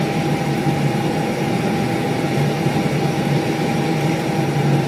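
Steady hum and hiss of running machinery, with a thin, constant whine over it.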